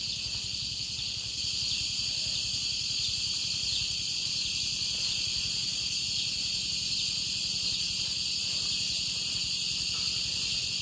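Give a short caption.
Steady chorus of insects buzzing at a high pitch.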